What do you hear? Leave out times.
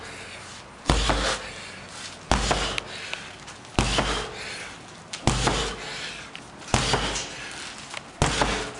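A 16 lb sledgehammer repeatedly striking a big rubber tractor tire.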